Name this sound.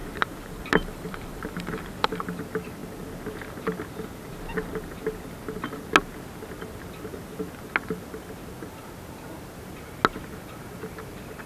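hail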